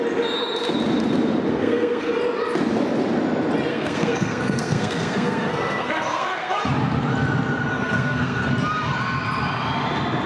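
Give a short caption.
A futsal ball being kicked and bouncing on a wooden sports-hall floor, in repeated sharp thuds that echo in the hall, with players' shouts.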